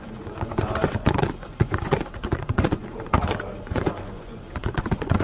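Typing on a computer keyboard: quick, irregular key clicks.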